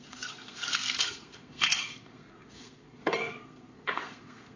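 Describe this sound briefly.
Metal hand tools and small parts clinking and clattering on a wooden workbench: irregular knocks and clinks as they are picked up and set down.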